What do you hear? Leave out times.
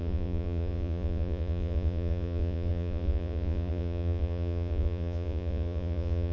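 Steady low road and engine rumble inside a moving car's cabin, with a few louder bumps.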